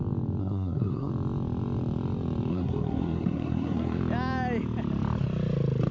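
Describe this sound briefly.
Dirt bike engines running at idle and low revs, their pitch wavering unevenly.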